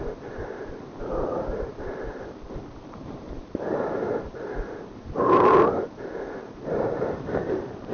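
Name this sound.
breathing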